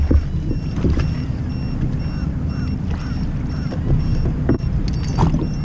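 Sea-Doo Fish Pro personal watercraft running across the water: a steady low engine and wind rumble, with a few sharp knocks and a faint pulsing high tone over it.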